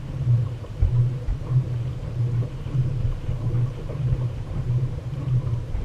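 Low, uneven rumble of wind buffeting the camera microphone and water moving against the kayak hull, with a throb that swells and fades about twice a second and a few dull low thumps.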